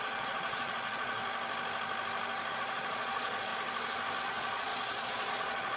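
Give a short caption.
Kubota ER470 combine harvester running steadily while its header takes in typhoon-flattened rice.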